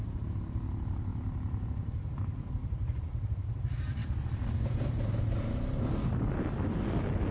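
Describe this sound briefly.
ATV engine running close to the microphone, a steady hum whose pitch rises and falls a little now and then with the throttle.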